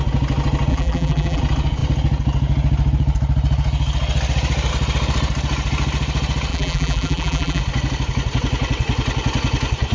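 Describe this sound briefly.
Motorcycle engine running steadily, without revving.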